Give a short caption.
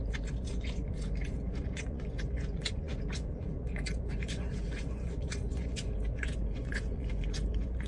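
A person chewing and biting into a bone-in chicken wing close to the microphone, with many short crunchy clicks over a steady low hum.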